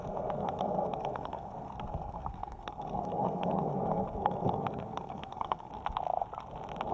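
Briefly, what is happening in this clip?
A snorkeler breathing through the snorkel, picked up through the waterproof camera housing clamped to the snorkel.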